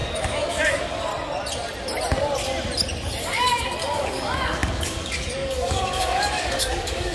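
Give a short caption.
Basketballs bouncing repeatedly on a hardwood court, with sharp impacts throughout. The thuds echo in a large arena, and players' voices call out in the background.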